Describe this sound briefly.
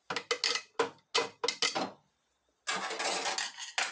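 Irregular metallic clinks and clatters, a few ringing briefly, as automatic-transmission parts are handled: the steel and friction plates of a 6R80 clutch pack knock against each other and against the clutch drum.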